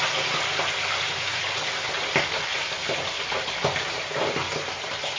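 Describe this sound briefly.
Pork pieces deep-frying in hot cooking oil in a steel pan: a loud, dense sizzle, the oil bubbling hard around the freshly added meat and slowly easing.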